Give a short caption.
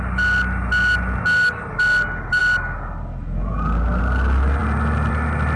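Komatsu motor grader's diesel engine running.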